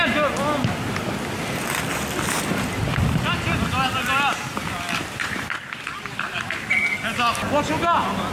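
Shouted calls from voices across a rugby league field, short and arching, coming in bursts at the start, midway and near the end. A sharp knock sounds about half a second in, and a few fainter clicks follow.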